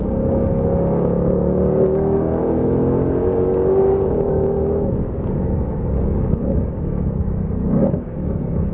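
Ford Shelby GT500's V8 heard from inside the cabin at full throttle. Its pitch rises for about five seconds as the car accelerates down a straight, then drops as it lifts off and slows for a corner. A short thump comes about seven and a half seconds in.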